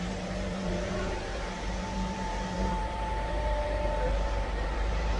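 Crystal grinding machine running steadily, its wheel fed with carborundum slurry: a constant low motor hum under an even mechanical noise, with a thin steady whine joining about half a second in.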